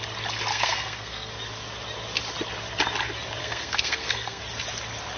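Hands sloshing and groping in shallow muddy paddy water, with several short splashes over a steady low hum.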